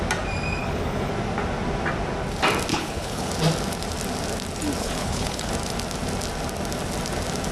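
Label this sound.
cooking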